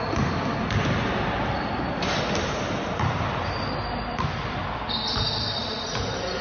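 Basketball bouncing on an indoor sports-court floor: about six separate thuds at irregular intervals.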